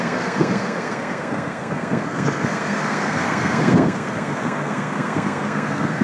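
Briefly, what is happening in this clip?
Column of Russian army Ural and KamAZ six-wheel-drive trucks driving past one after another.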